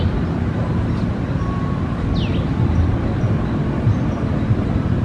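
Saddleback tamarins giving two short high chirps, each falling in pitch, about two and a half seconds apart, over a steady low rumble.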